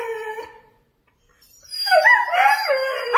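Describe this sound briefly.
Husky howl-talking.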